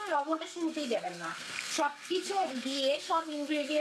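Chunks of green apple sizzling in hot oil in a frying pan, with a person's voice over it.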